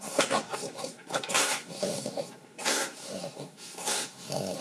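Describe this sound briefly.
Boston terrier in an idiopathic epileptic seizure, making irregular breathing and throat noises with many short clicks.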